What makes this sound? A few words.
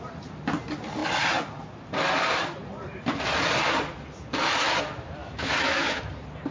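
scraping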